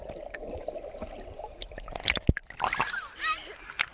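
Muffled, gurgling water sound with the high end cut off as the camera is held underwater, then splashing about two seconds in as it breaks the surface, followed by a high voice near the end.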